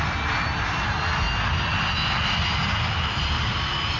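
Jet engines of a business jet at takeoff power as it lifts off and climbs away: a steady loud rushing noise with a high whine over it.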